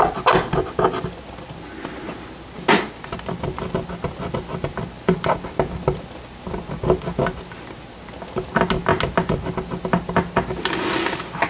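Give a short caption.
Felt-tip marker scratching and rubbing over the ribbed plastic roof grille of a model train body, in repeated bursts of short strokes that rattle across the ribs, with a few sharp clicks.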